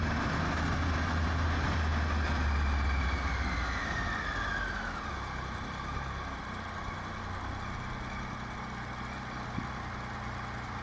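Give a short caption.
Motorcycle engine running as the bike is ridden, with road and wind noise.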